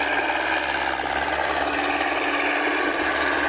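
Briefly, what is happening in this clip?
Massey Ferguson 165 tractor engine running steadily under load as it drives a rotary tiller through a flooded rice paddy, growing louder and fuller as the tractor comes closer.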